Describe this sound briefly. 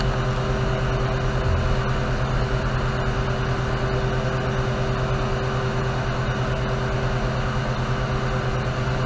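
Steady electric hum with a fan-like whir and a constant low drone from a running workshop machine.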